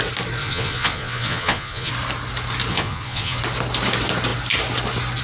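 Scattered ticks and taps of a steel plate and chopped greens being handled over an aluminium cooking pot, with one sharp clink about three-quarters of the way through.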